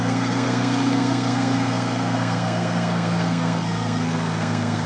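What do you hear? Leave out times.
Mitsubishi Pajero's engine running at steady, raised revs as the stuck SUV is pulled through deep mud on a tow line.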